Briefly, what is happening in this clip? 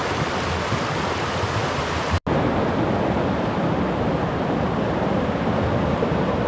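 Mountain stream rushing over stones in a steady, even wash of water noise.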